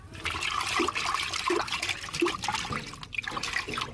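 A hand swishes and splashes leafy curry-leaf sprigs through water in a plastic bucket, rinsing them. There is a run of watery sloshing with a few sharper, louder splashes.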